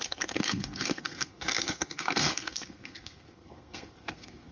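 Foil wrapper of a hockey card pack tearing and crinkling as it is ripped open, in quick irregular runs for about three seconds, then only a few faint rustles.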